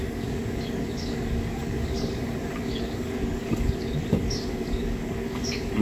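Outdoor background: a steady low hum with faint, scattered short high chirps and a couple of soft knocks.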